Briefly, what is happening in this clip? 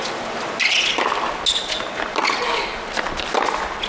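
Tennis rally on a hard court: racquets striking the ball back and forth and the ball bouncing, as a series of sharp knocks. Short grunts from the players and brief high squeaks come alongside the hits.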